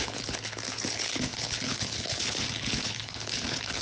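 Clear plastic wrapping around a rolled diamond painting canvas crinkling continuously as it is handled and unwrapped, a dense run of small crackles.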